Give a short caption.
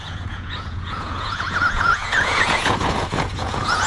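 Traxxas Bandito RC buggy's brushless electric motor whining at high pitch, rising and falling as it speeds up and slows.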